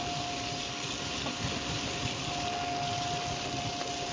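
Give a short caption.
Vacuum cleaner running steadily, a rushing hiss with a steady whine, as its hose nozzle sucks up rust flakes and dirt from a corroded car floor pan.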